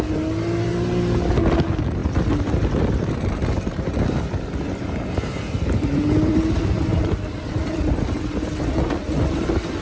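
Side-by-side UTV engine running under load over sand, its pitch rising and falling as the throttle is worked, heard from the open cockpit.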